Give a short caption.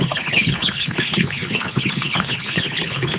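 A large flock of Khaki Campbell ducklings peeping all at once: a dense, unbroken chorus of many short, high-pitched peeps overlapping.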